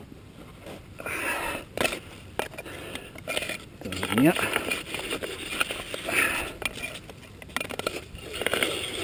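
A climber's hard breathing, with a short rising grunt about four and a half seconds in, and sharp knocks and scrapes of ice-axe picks on rock and snow.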